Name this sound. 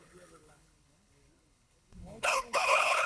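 rooster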